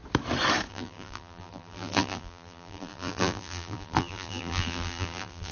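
Cardboard box being opened by hand: flaps pulled open and folded back, with scrapes, rustles and a few sharp knocks scattered through.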